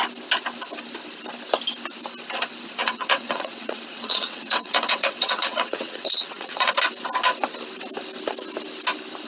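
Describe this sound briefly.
Irregular metallic clinks and knocks of cast-iron wood-stove parts (a door, a firebox grate and the round cooktop lids) being fitted back in place.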